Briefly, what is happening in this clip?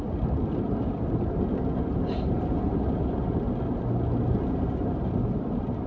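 Car being driven along a road, heard from inside the cabin: a steady low rumble of engine and tyre noise.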